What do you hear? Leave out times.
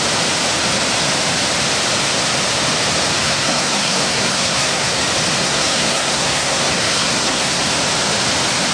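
Ohko-no-taki waterfall plunging down the rock face into its plunge pool: a steady, loud rush of falling and splashing water.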